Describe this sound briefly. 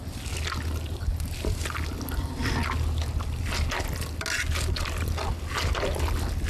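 Masala gravy cooking in a pan.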